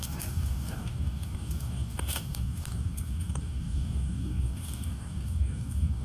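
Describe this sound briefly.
Baby monkey crying.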